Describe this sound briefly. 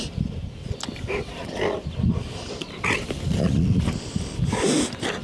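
Rottweiler play-growling and huffing in short, irregular bursts as it wrestles with and mouths a person's hand.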